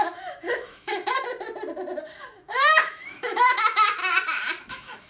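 A young girl laughing hard in several long bursts, breaking into quick repeated 'ha-ha' pulses near the end.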